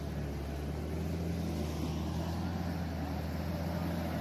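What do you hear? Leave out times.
Four-wheel-drive SUV engines running steadily under load while a tow strap pulls a Toyota Land Cruiser 80 out of deep mud.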